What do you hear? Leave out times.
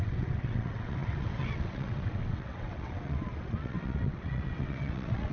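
Steady rumble of motorbike traffic heard from among the moving traffic, with indistinct voices of passers-by mixed in.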